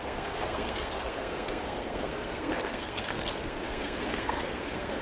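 Swift river current rushing steadily around the wader, with a few small splashes.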